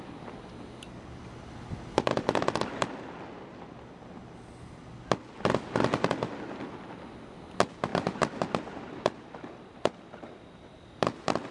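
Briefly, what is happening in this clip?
Aerial firework shells bursting overhead.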